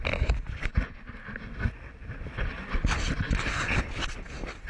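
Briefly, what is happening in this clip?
Handling noise.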